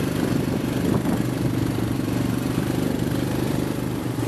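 ATV (quad bike) engines running at a steady pitch with no revving, a continuous mid-pitched drone.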